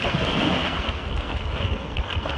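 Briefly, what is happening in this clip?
Small waves washing onto the shore and a puppy splashing through the shallows, with wind rumbling on the microphone.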